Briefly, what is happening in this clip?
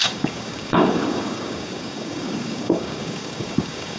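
Shotgun fire at passing teal.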